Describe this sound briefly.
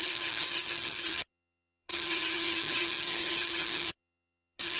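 Cordless drill spinning a small metal model-locomotive wheel held in its chuck, with a steel scraper held against the turning wheel.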